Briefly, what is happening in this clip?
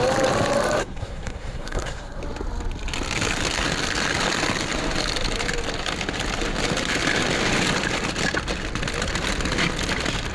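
Electric Traxxas TRX-4 scale RC crawler driving over rock and dirt: tyres crunching and crackling on grit, stone and dry leaves, with the whine of its motor and gears rising and falling at times.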